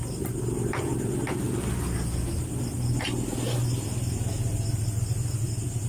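Four sharp metallic clicks as hand tools and parts knock against an opened boat transmission's gear case, over a steady background hum.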